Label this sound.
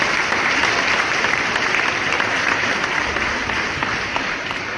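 applause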